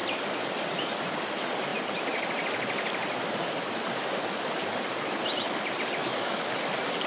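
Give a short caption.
Rushing, muddy floodwater of a river, a steady rush of moving water, with a few faint high chirps now and then.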